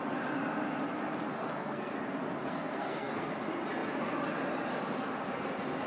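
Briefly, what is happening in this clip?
Recorded bird calls played from hanging bird cages.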